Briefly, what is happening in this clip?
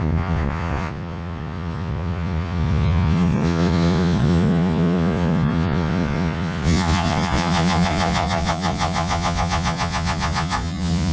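Vehicles passing on a night street.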